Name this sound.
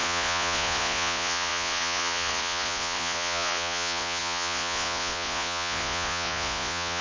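noise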